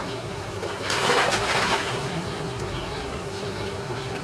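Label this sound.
koi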